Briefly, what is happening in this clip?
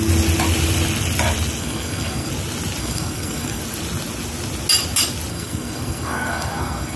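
Cabbage wedges sizzling in a bubbling garlic sauce in a nonstick pan, while a small metal measuring spoon scoops and bastes the sauce over them. The spoon clicks against the pan a few times.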